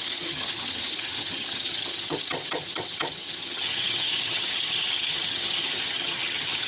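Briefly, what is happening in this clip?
Food frying in oil on a hot pan, a steady sizzle.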